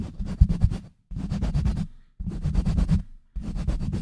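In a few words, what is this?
microphone scratching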